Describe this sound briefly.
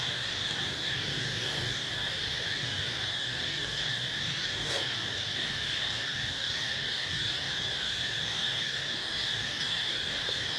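Steady chorus of forest insects: a continuous high-pitched drone that never breaks.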